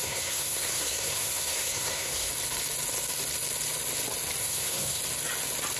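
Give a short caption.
Flour-dredged beef shank frying in hot oil in a Dutch oven.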